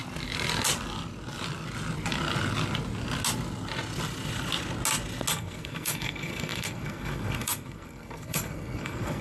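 Sharp, irregular clicks and taps of plastic Beyblade tops and parts being handled, about one a second, over a low rumble from the phone being moved about.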